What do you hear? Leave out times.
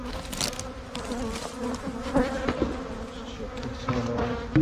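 Honeybees buzzing in a steady hum, with a few sharp knocks scattered through.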